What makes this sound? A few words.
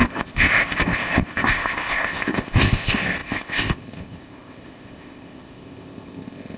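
ATV engine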